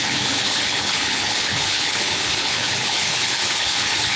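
Fresh drumstick (moringa) leaves dry-roasting in a hot iron kadai, giving a steady hiss as their moisture steams off.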